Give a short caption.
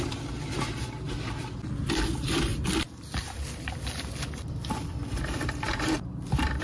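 Kitchen prep: fresh leaves rustling as they are pressed into a pot, with several sharp knocks.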